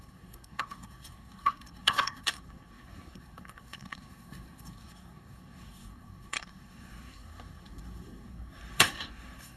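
Sharp metallic clinks and knocks as worn rear brake pads are worked out of a rusty caliper carrier. A cluster comes about one and a half seconds in and the loudest clank comes near the end.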